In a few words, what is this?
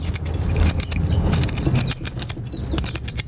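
cleaver chopping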